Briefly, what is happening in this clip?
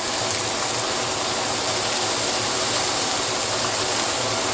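Ground-beef burger patties and bacon strips frying on a hot griddle: a steady sizzle.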